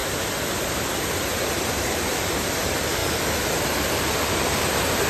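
Steady rush of a mountain stream cascading over boulders in a small waterfall.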